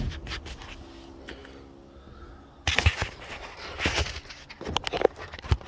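Hard plastic knocks and rattles of an infant car seat being handled and adjusted on its Isofix base, in several short bursts from about two and a half seconds in.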